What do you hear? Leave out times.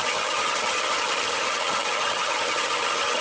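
A steady machine drone with several held tones, running unchanged throughout.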